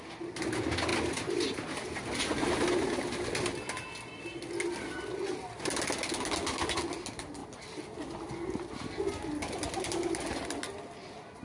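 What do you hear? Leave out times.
A flock of domestic high-flyer pigeons cooing, several birds calling over one another in repeated low, rolling coos.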